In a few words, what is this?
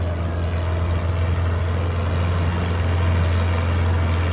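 tractor engine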